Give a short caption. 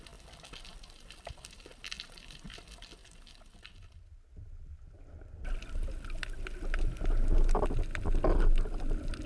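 Underwater sound heard through a GoPro's waterproof housing.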